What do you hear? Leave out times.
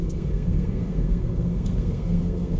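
Steady low rumble of a car in motion on a city road, engine and tyre noise heard from inside the cabin.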